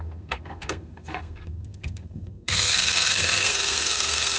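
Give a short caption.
A few faint clicks of LEGO Technic parts being handled.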